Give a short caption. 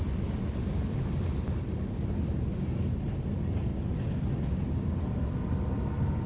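BNSF manifest freight train's cars rolling past, a steady, continuous noise of wheels on rail.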